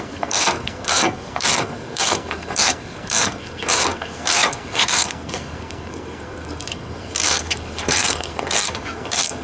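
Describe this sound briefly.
Hand ratchet wrench on a socket extension, worked back and forth on a bolt.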